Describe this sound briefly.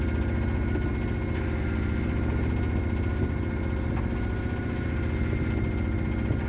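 Sailboat's auxiliary engine running steadily: a continuous low drone with several steady whining tones over it.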